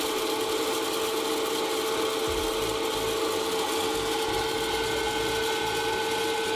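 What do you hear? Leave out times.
Hot-air popcorn popper running: its fan motor gives a steady whine and hum, with a dry mechanical rattle from the kernels being blown around the heating chamber before they pop.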